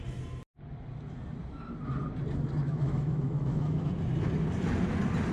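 A San Francisco California Street line cable car passing on its rails, with a steady low hum and rolling noise that grows louder about one and a half seconds in. It starts after a sudden short break less than half a second in.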